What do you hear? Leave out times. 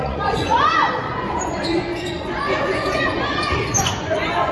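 Indoor volleyball rally: the ball is struck several times, each hit a short thud, echoing in a large gym, while players shout and call throughout.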